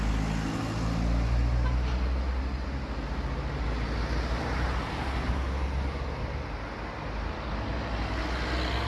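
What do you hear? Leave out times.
Road traffic: motor vehicles passing, their engine hum rising and falling, over a steady rush of road noise.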